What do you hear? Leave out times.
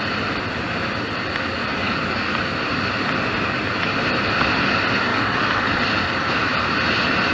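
Steady wind rush and tyre and road noise on an e-bike's camera while riding along.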